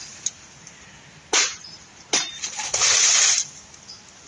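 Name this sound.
banana leaves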